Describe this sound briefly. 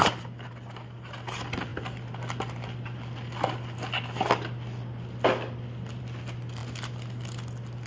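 Handling of a cardboard trading-card box and its foil-wrapped card packs: scattered rustles and sharp snaps.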